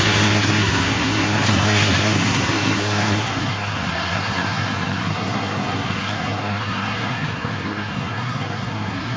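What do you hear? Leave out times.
John Deere tractor's diesel engine running steadily while pulling a McHale round baler through a field of cut grass.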